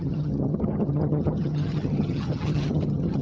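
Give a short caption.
Wind buffeting the microphone: a steady, dense low rumble with no breaks.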